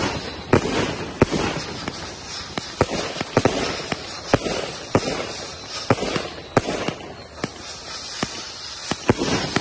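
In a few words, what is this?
fireworks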